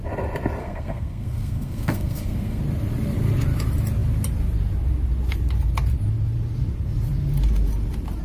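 Low rumble of a motor vehicle going by, building from about two and a half seconds in and easing off near the end. A few sharp metallic clicks from a small wrench on the motorcycle's carburettor sound over it.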